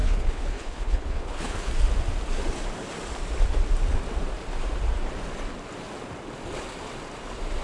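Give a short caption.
Ocean waves breaking and washing over a choppy sea, with wind buffeting the microphone in a gusty low rumble.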